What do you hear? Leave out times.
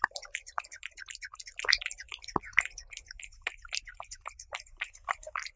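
Cat chewing raw beef slices close to the microphone.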